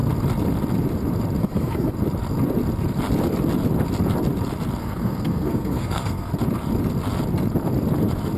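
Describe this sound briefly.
Wind buffeting the microphone of a handlebar-mounted GoPro Hero 2 on a moving bicycle, a rumbling noise that swells and eases, mixed with road noise and traffic on the street.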